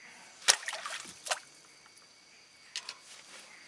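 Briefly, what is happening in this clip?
Hands splashing and scooping in shallow stream water while catching small fish, with a few sharp splashes and trickling between them.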